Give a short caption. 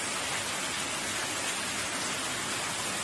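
Steady rain falling, a dense even hiss.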